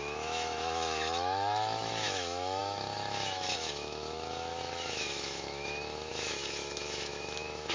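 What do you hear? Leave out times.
Stihl brush cutter's small petrol engine, revving up and down in quick repeated swells as it cuts through scrub and grass.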